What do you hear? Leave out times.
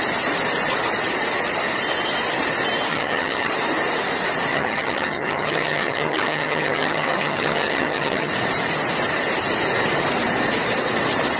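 Steady chorus of insects chirring, over a continuous hiss, with a fast-pulsing very high buzz on top; unchanging throughout.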